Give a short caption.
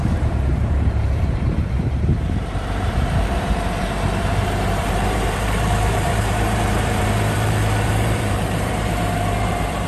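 Cummins KT450 inline-six diesel of a 1981 International Transtar 4300 Eagle truck idling steadily.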